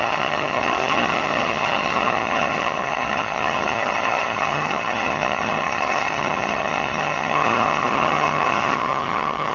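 Engine sound of a sound-fitted OO gauge model diesel locomotive, a steady multi-tone hum like an idling diesel. Its tone shifts about seven and a half seconds in and again a second later, like the engine notching up.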